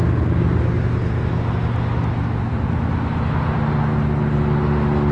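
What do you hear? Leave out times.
Car driving along a road: a steady engine hum with tyre and road noise.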